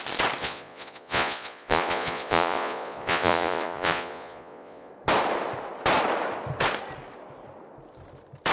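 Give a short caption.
Fireworks going off.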